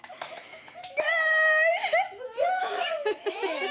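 A girl laughing and a young child whining, with one long high held cry about a second in.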